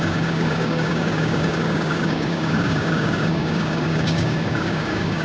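Pencil lead rubbing on paper while a sketch is shaded, under a steady low hum and hiss.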